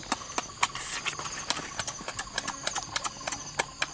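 Chewing and lip-smacking as cooked goat meat is eaten off the bone: a quick, irregular run of wet clicks, several a second, over a faint steady high tone.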